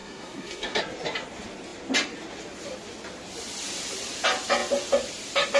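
Metal utensils clinking and scraping on a wide, shallow steel pan of frying meat, over a steady sizzle. A louder burst of sizzling hiss comes around three and a half seconds in, as liquid is squeezed from a plastic bottle onto the hot pan, followed by a quick run of sharp clinks.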